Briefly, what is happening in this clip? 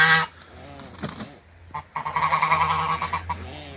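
A flock of domestic geese, grey Toulouse geese among them, honking.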